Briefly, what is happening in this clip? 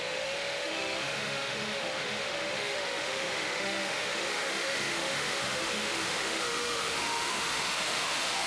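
Modified pulling tractor's engines at full throttle hauling the weight sled.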